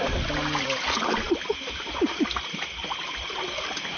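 Water trickling, with four short squeaky cries near the middle, in two quick pairs.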